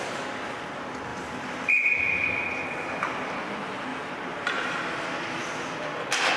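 Ice hockey rink sound: a single shrill whistle blast of just over a second, about one and a half seconds in, over the steady noise of the arena. Near the end the noise of skates and sticks on the ice rises sharply as play resumes.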